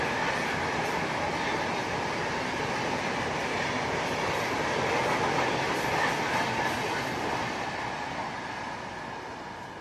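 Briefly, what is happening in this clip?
Mumbai Tejas Rajdhani Express coaches passing at high speed.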